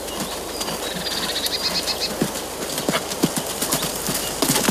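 Horse cantering on a sand arena: hoofbeats that start faint and grow louder, with a run of loud hoof strikes near the end as it nears the jump. A bird twitters faintly about half a second in.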